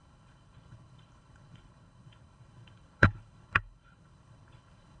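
Sulphur-crested cockatoos pecking at seed on paving close by: faint scattered ticks and cracks, with two loud sharp knocks about half a second apart a little past halfway.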